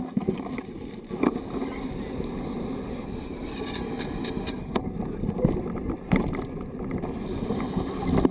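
Mountain bike rolling over a rough dirt and gravel trail, heard through a camera mounted on the bike: a steady rumble of knobby tyres with several sharp knocks and rattles as the bike jolts over bumps.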